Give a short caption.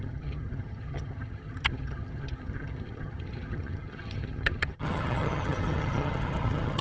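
Scattered clicks and knocks over a steady low hum.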